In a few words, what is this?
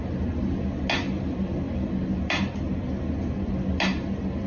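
metronome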